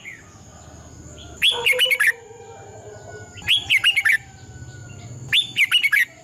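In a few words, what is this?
bulbul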